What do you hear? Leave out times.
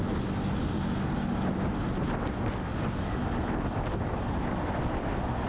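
Keeway Superlight 125's small V-twin engine running at a steady cruise, its note held even, under wind noise on the microphone and road noise.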